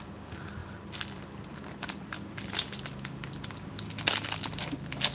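Foil wrapper of a 1995-96 Fleer basketball card pack crinkling in the hands as it is picked up and opened. It makes scattered sharp crackles that get busier in the last second or so.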